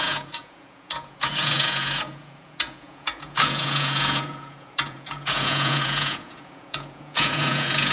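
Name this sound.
impact tool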